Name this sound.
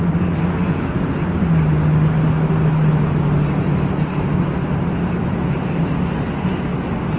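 engine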